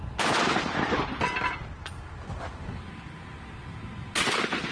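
12-gauge pump shotgun firing a slug: two sharp, loud reports about four seconds apart, each trailing off in a short echo.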